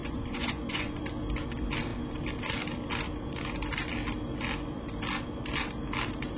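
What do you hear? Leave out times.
A plastic Rubik's Cube being turned by hand.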